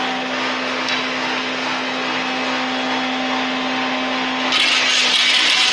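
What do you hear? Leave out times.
Electric wood chipper running with a steady hum.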